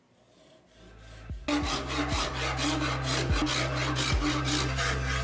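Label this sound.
file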